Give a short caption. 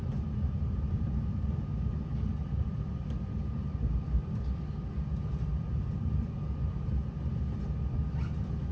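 Heard from inside an NI Railways Class 3000 (CAF C3K) diesel multiple unit: the train's engine and running gear give a steady low rumble.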